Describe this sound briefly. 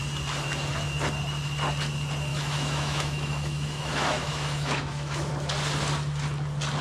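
A motor vehicle or machine engine running steadily.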